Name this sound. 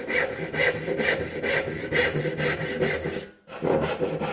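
hand saw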